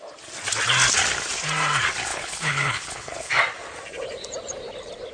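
Brown bears growling and roaring in a string of short, harsh calls over the first three seconds or so, with a last rasping burst a little later: a female driving off a courting male.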